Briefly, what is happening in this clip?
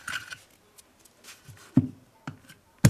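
Hands-on cooking work: irregular knocks, clatters and scrapes of kitchenware being handled.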